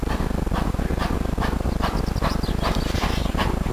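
Exhaust beats of an ex-GWR steam tank locomotive working hard in the distance: short chuffs at about two to three a second, coming closer together after about two seconds, over a steady low rumble.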